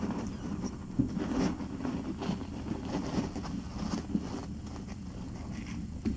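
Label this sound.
kittens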